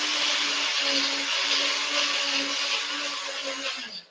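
Nutribullet high-speed blender running steadily, grinding oat cakes, pecans and almonds towards a powder. Its motor tone sinks in pitch as it winds down, and the blender stops about four seconds in.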